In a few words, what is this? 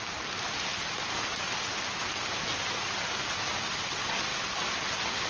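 rain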